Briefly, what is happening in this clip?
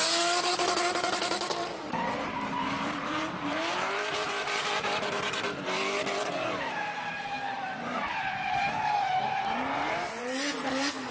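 Racing car engine revving up and down over and over, its pitch climbing and falling in quick sweeps, with tyre squeals, a race-car sound laid over a power wheelchair's runs.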